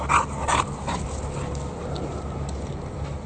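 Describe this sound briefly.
A dog panting close to the microphone.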